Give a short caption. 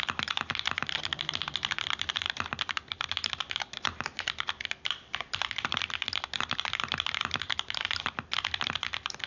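Fast, continuous typing on a mechanical keyboard with JWK ALS linear switches (nylon housings, black POM stems, lubed) in a GEON F1-88 aluminium case with an FR-4 plate and PBT keycaps. Dense key clacks run on with a few brief pauses.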